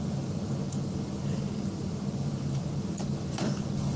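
A few sparse computer clicks from a mouse and keyboard, the clearest about three and a half seconds in, over a steady low hum.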